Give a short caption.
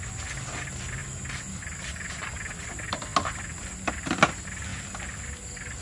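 Scattered clicks and knocks of roast chicken being pulled apart and of a metal tray and plates being handled and set down on a wooden table, over a steady high drone of insects.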